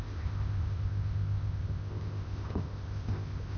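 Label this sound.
ATV engine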